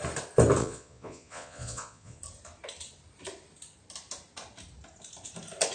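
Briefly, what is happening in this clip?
Hand tools and electrical wire being handled: scattered small clicks, metal clinks and rustling.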